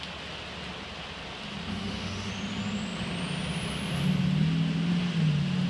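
Pickup truck driving through deep floodwater over the steady hiss of heavy rain. Its engine hum builds from about one and a half seconds in and is loudest near the end, while a faint high whine climbs in pitch as the truck nears.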